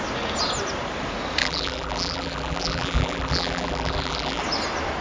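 Small birds singing: short, quick chirps repeated again and again over a steady outdoor hiss, with a few faint clicks.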